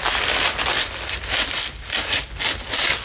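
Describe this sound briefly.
Foil-faced insulation rustling and crinkling as it is handled and pressed flat against a log wall, with many small irregular clicks and taps. A few sharper knocks stand out.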